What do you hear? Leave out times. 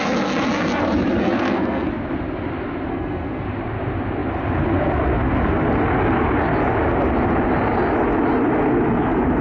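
Belgian Air Force F-16 Fighting Falcon's single Pratt & Whitney F100 turbofan, loud and steady as the jet flies display manoeuvres.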